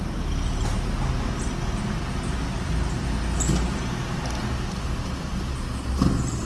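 Small birds chirping faintly in short high calls, played through the computer's speakers from a bird-feeder video, over a low steady rumble. There are a couple of soft knocks, one about three and a half seconds in and one near the end.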